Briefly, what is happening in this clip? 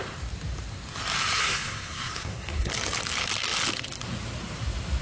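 Plastic instant-noodle packet crinkling and rustling in three bursts as dry noodle pieces are shaken out of it into a metal pot.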